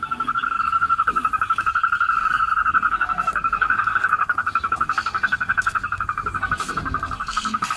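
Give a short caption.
A frog calling.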